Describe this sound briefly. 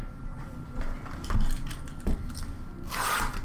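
Packs of 2020-21 Upper Deck Metal Universe hockey cards being torn open, their wrappers crinkling, with the cards shuffled and tapped in between.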